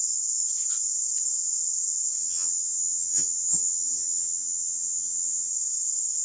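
Steady, unbroken high-pitched drone of a tropical insect chorus, with a couple of faint knocks about halfway through.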